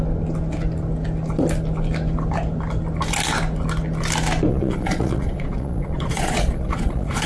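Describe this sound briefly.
Jindo dog chewing a dried chicken foot treat.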